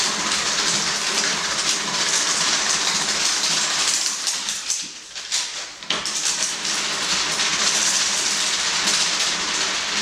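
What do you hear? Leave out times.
Dense, steady hiss and crackle with a few held hum tones from a 35 mm film's optical soundtrack that has been scratched and painted directly by hand, played through the projector.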